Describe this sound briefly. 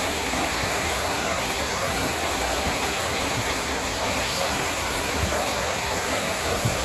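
Steady rush of a shallow mountain river flowing over rocks.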